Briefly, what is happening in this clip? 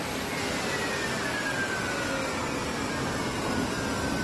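Rolls-Royce/Snecma Olympus 593 turbojet from Concorde running on a test stand.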